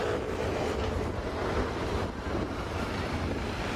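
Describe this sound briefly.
Steady road traffic on a busy multi-lane city avenue: cars, vans and taxis driving past, a continuous mix of engine rumble and tyre noise.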